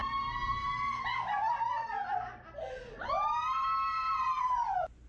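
A woman screams twice, two long high-pitched screams, with laughter between them. The sound cuts off suddenly near the end.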